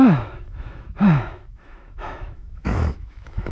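A man breathing hard. There are two voiced sighing exhales that drop in pitch, then several short, sharp breaths, the last one loud. Just before the end a steady rushing noise begins.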